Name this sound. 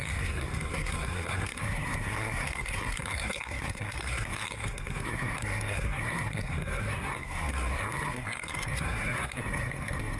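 ATV engine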